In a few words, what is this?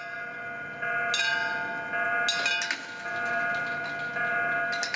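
crossing bell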